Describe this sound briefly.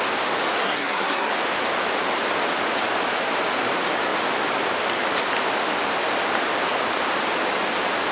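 Mountain river rushing, an even steady roar of water.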